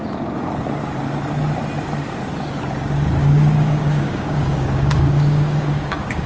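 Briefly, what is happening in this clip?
Peugeot RCZ R's turbocharged 1.6-litre four-cylinder engine running as the coupé drives past at town speed, with tyre noise.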